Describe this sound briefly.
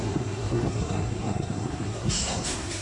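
Automatic laser welding machine for colander mesh rings running: a steady machine hum.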